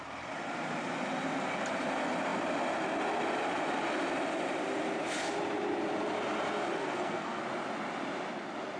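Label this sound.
fire truck siren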